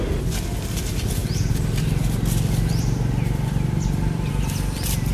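Outdoor ambience: a steady low hum, with short high chirping calls about once a second. Scattered clicks and rustles of dry leaves are heard too.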